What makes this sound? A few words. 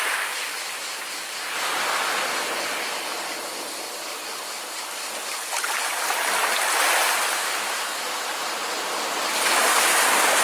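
sea waves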